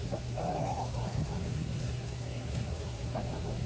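Domestic hens vocalizing: a short, sharp call at the start, then a warbling, trilled call about half a second in, and faint soft calls near the end, over a steady low hum.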